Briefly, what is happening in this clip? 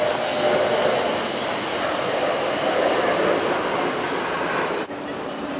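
Electric multiple-unit passenger trains running over curved track. The wheels squeal high, a motor whine glides up and down in pitch, and the noise grows louder as a unit passes close by.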